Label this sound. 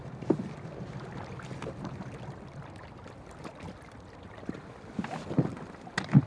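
footsteps on stones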